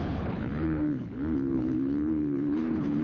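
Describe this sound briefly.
Dirt bike engine ridden hard.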